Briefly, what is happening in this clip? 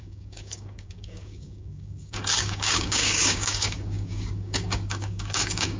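Printed book-page paper being torn by hand.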